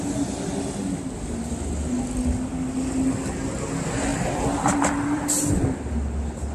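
Road traffic: motor vehicles running and passing, with a steady engine hum and a short hiss a little after five seconds in.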